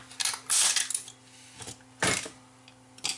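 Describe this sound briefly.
Small metal clicks and taps of a precision screwdriver and loose parts against the aluminium case and head arm of a 2.5-inch hard drive being dismantled.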